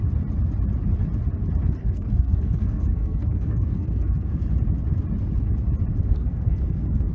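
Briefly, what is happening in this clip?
Steady rumble of a vehicle on the move: engine and road noise running evenly, with no change in speed.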